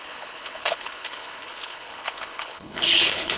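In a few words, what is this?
kitchen handling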